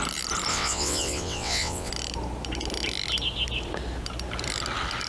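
Fixed-spool fishing reel clicking and whirring in patches while a hooked fish is played on a bent rod.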